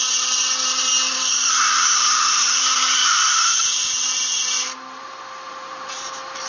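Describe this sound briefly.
Handheld rotary grinder with a 1/8 inch double-cut burr cutting the sheet-steel tin of a chainsaw muffler: a loud, high-pitched grinding over a steady motor whine.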